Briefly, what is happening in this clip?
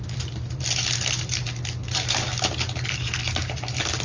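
Foil trading card pack wrapper crinkling in irregular bursts as hands work it open and tear the top seal.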